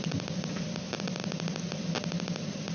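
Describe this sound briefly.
Stylus tip clicking against an iPad's glass screen as short, quick strokes are drawn, with many small ticks coming in quick runs. A steady low electrical hum lies underneath.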